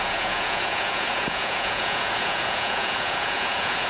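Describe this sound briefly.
Hummer H2's climate-control blower fan running high: a loud, steady rush of air from the dash vents.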